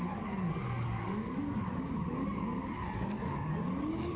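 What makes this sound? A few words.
car tyres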